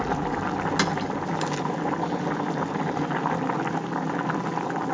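Pot of white beans with vegetables boiling steadily, a continuous bubbling crackle. Two light clicks about a second in, a metal spoon against the dishes.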